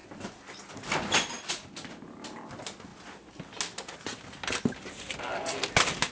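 Footsteps and scattered knocks and clicks of someone walking through a house and out through a back door, with a sharp door knock about five and a half seconds in.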